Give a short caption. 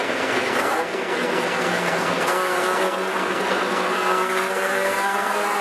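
Spec Miata race car's four-cylinder engine heard from inside the cockpit under hard acceleration, its revs rising in long climbs broken by a few sudden drops.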